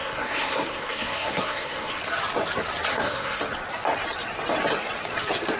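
Wooden spatula stirring chicken pieces in a thick gravy in a metal pot, with irregular soft scrapes and knocks against the pot, the sharpest about four seconds in, over a faint hiss.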